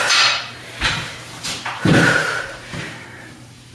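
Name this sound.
breathing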